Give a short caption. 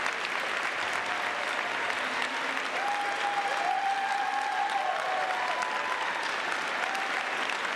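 Audience applauding steadily.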